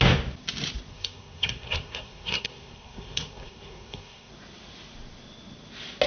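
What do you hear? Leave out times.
A few sharp knocks and clatters of equipment being set down on a metal tray. After a pause comes a steady scraping: a Japanese kitchen knife's hard steel blade drawn over a wet whetstone.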